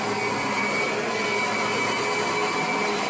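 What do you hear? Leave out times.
Kirby upright vacuum cleaner running as it is pushed over carpet, its motor whirring steadily.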